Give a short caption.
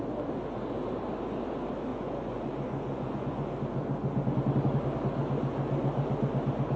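Steady rushing background noise.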